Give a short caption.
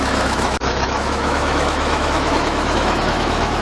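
A farm tractor's engine runs steadily and loudly under load as its front dozer blade pushes and levels loose soil.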